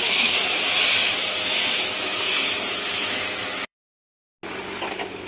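Rice grains rushing and rattling as they tumble inside the rotating drum dryer of a puffed-rice (muri) roasting machine, a steady hiss that swells and eases about once a second. It cuts out for under a second about four seconds in, then returns quieter with sharp rattling ticks.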